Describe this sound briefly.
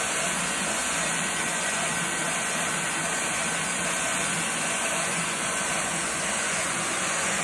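Gerber Sabre CNC router spindle running while cutting sign blanks, with its dust-extraction suction drawing air through the hose.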